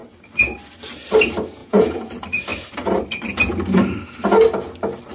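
Worcester Bosch boiler fan assembly being twisted by a gloved hand to release it from the heat exchanger: irregular clicks, knocks and scrapes of the housing shifting in its mounting.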